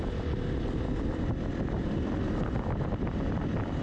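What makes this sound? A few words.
dirt bike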